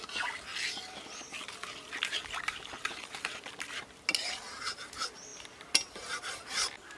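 A metal spatula stirring and scraping fish curry in a black kadai, with irregular scrapes and sharp clicks of metal on the pan.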